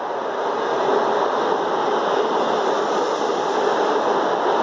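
Coaches of a Great Western Railway High Speed Train (InterCity 125) passing close by: a steady, loud rush of wheels on rail, building slightly in the first second.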